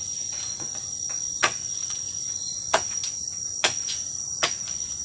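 Four sharp knocks of a tool striking a bamboo pole, spaced roughly a second apart, over a steady high-pitched insect drone.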